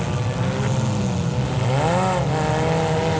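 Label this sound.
car engine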